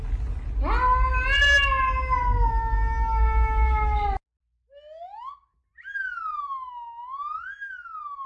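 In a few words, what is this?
cat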